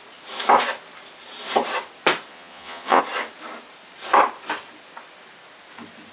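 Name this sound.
knife chopping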